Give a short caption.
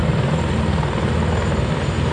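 Air ambulance helicopter running on the landing pad ahead of take-off: a steady low drone from the engines and rotor with a faint high whine.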